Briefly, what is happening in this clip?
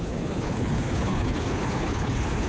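Ocean surf washing up the beach, with wind buffeting the microphone; a steady, even noise throughout.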